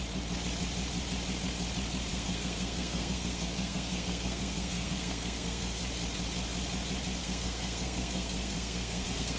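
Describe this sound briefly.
Circular sawmill running, its large head saw cutting through a log.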